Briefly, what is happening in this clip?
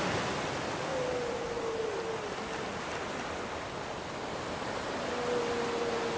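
Whale calls over a steady rush of ocean water.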